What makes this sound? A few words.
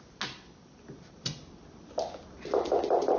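dice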